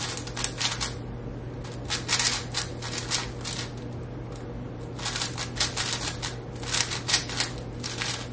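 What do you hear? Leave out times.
5x5 speed cube turned rapidly by hand, its plastic layers clicking and clacking in quick bursts separated by short pauses.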